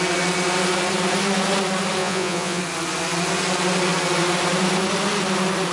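Giant hexacopter's six electric motors and propellers running in flight: a steady buzzing hum whose pitch wavers slightly as the craft climbs and descends.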